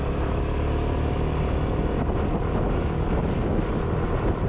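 Yamaha automatic scooter's engine running steadily while being ridden along at road speed.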